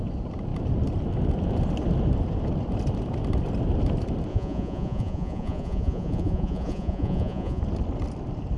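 Mountain bike descending a dirt trail at speed: a steady rumble of tyres on dirt mixed with wind buffeting the camera microphone, with scattered light ticks and rattles.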